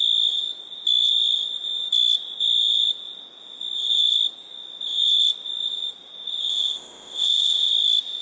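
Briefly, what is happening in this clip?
Night insects calling.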